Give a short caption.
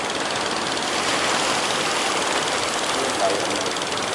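Fishing boats' engines running under a steady wash of sea and wind noise.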